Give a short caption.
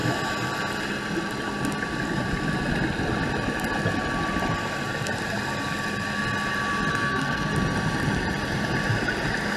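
Underwater ambience as picked up by an action camera in its waterproof housing.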